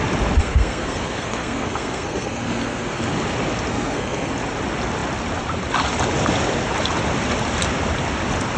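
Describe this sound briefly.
Steady wash of shallow water running over a rocky shore. A few brief low rumbles come through.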